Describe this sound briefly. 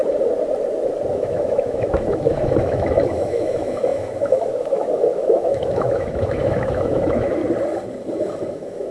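Underwater sound heard through a waterproof camera housing: a steady muffled hum of the water.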